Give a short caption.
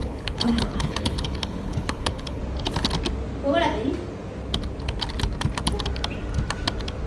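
Rapid, irregular light clicks and taps, with low voices now and then.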